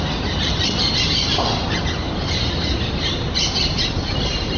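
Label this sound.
parakeet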